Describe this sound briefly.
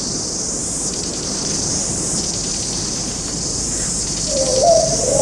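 Insects chirring steadily in a high, even drone.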